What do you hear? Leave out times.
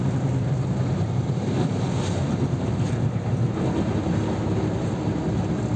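1993 Volkswagen Kombi's air-cooled flat-four engine droning steadily at cruising speed, heard from inside the cab with road and wind noise.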